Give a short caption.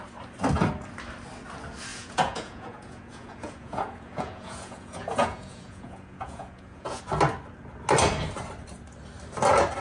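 Parts of an AEM cold air intake being handled and fitted into a car's engine bay.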